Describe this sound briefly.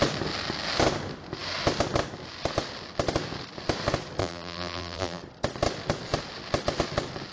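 Aerial fireworks display.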